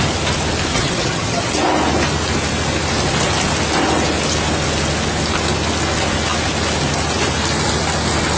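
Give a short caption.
A steady hiss with faint scattered ticks, like rain or spray, over a low hum.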